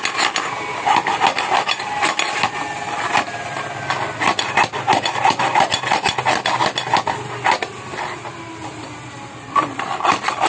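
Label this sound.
metal scraping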